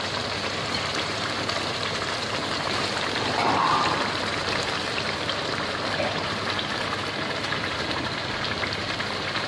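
Chicken in tomato and biryani-masala gravy simmering and sizzling in a karahi, a steady crackling hiss as its water cooks off, with a brief louder swell about three and a half seconds in.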